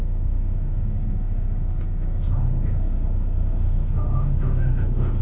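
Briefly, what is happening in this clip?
Steady low rumble of a car's engine and road noise heard from inside the cabin while creeping in heavy traffic.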